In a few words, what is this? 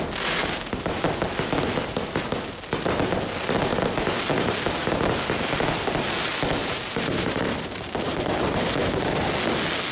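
fireworks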